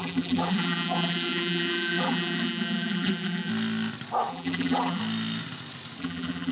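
A steady motor hum that stops about five and a half seconds in, with a dog barking about five times.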